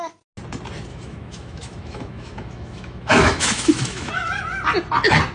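A cat's drawn-out meow cuts off just at the start. After a short silent gap there is low room noise, then from about three seconds in a loud breathy burst followed by short wavering voice-like sounds.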